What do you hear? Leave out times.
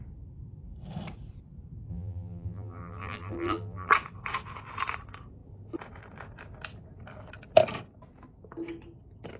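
Plastic supplement bottles handled close to the microphone: screw caps twisted and snapped, with clicks, scrapes and the rattle of large tablets inside.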